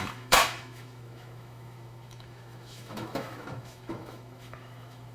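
Two sharp metallic clacks about a third of a second apart as a deep fryer's metal lid is set down on a stone countertop. A faint steady hum and a few soft knocks follow.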